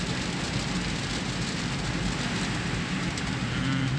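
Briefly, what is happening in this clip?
Heavy rain beating on a car's windscreen and roof, heard from inside the moving car, with a low engine and road hum beneath.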